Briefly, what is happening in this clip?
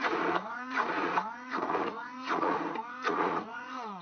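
Hand-held immersion blender puréeing beetroot in a pot.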